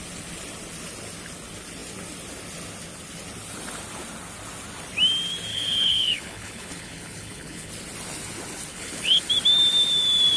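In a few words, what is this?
whistling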